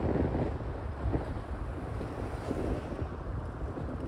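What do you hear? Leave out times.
Wind buffeting the microphone from a moving car, over a steady low rumble of road noise.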